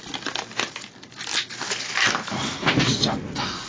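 Stiff plastic packaging crinkling and crackling in irregular bursts as a razor's blister pack is wrenched and torn open. The crackling is loudest in the second half.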